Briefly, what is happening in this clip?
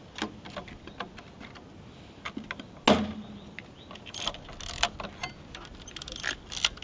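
Pentax 67 medium-format film camera being handled during film loading: a few faint clicks.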